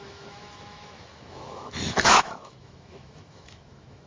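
Raccoon caught in a cage trap giving one loud, harsh hiss about two seconds in, the sound of an agitated, cornered animal.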